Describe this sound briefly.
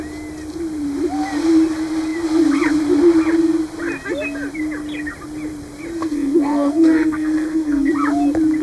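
Greater prairie-chickens booming on a lek: the males' overlapping low, hollow hoots make one steady drone, shifting slightly in pitch. Over it come many short higher calls that rise and fall.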